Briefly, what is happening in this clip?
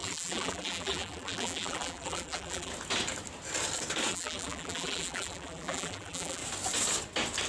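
Handling noise from a sheet of paper and small glass fish tanks on a table: irregular paper rustles and light taps, with a few louder rustles.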